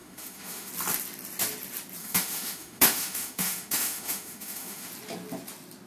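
Irregular rustling and soft clicks close to the microphone as a German Shepherd puppy is handled and cuddled, the sharpest click a little past two and a half seconds in.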